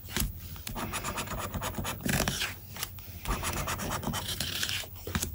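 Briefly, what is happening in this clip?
A coin scratching the scratch-off coating from a paper scratchcard: runs of quick back-and-forth strokes broken by short pauses.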